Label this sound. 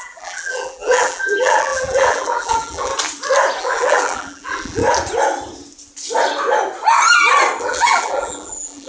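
dog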